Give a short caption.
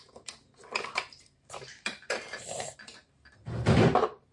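Hard plastic clicks, knocks and scrapes as small Peppa Pig figures are pushed and turned in the seat holes of a plastic toy car. They come irregularly.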